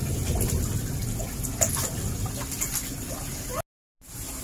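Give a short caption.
Children splashing in a small pond while a hose pours water into it.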